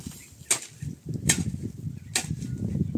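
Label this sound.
impacts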